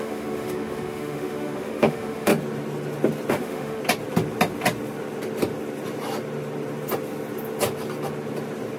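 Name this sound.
scraper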